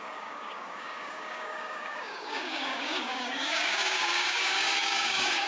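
Parrot Bebop 2 quadcopter's propellers and motors whining as it flies fast in sport mode, growing louder from about two seconds in, the pitch dipping and shifting as it manoeuvres.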